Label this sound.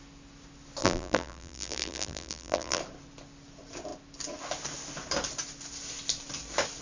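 clicks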